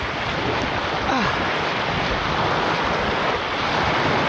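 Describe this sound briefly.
Surf washing up on a sandy beach, with wind buffeting the microphone.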